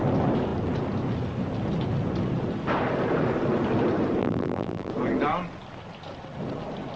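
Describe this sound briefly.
Thunderstorm.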